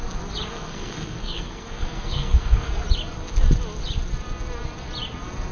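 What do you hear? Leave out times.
Honey bees buzzing at the hive entrance, a steady hum of foragers flying in and out with loads of pollen.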